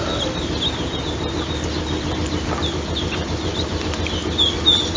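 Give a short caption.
Ducklings peeping in runs of quick, high chirps that come and go, over a faint low hum.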